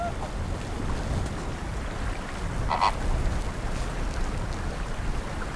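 Bird calls: a faint short call near the start and a louder, brief call about three seconds in, over a steady low rumble.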